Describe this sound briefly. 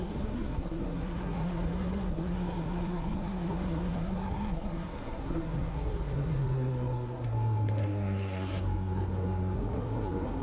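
Supercharged Honda S2000's inline-four engine, heard from inside the cabin on track. It holds a steady note.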